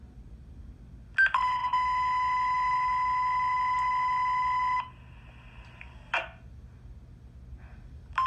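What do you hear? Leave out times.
Police dispatch radio: a short burst of squelch static.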